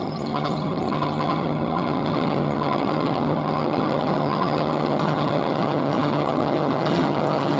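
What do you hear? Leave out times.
A JR West 381 series electric train passing on a steel girder bridge. Its rumble builds as it approaches.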